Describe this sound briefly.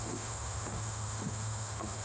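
A steady, high-pitched, finely pulsing chorus of insects in daytime wetland forest, with faint knocks of footsteps on wooden boardwalk planks and a low hum underneath.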